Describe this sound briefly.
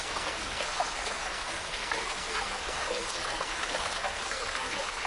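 Food frying in oil in a pan: a steady, dense sizzling crackle that does not let up.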